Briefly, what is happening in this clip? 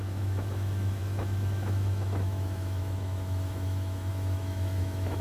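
Dinghy outboard motor running steadily under way, a constant low drone with a steady higher whine over it.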